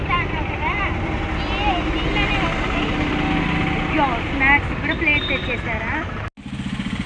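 Steady street-traffic rumble with motor-vehicle engines running, and voices of people talking over it; the sound cuts out briefly about six and a half seconds in.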